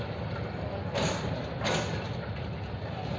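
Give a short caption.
Passenger train coaches rolling slowly past.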